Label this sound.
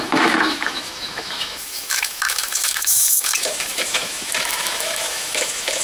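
driveshaft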